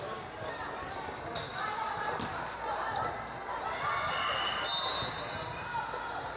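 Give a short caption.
Indoor volleyball play in a large, echoing sports hall: scattered sharp ball hits and bounces, with players and spectators calling out and several brief high-pitched squeaks.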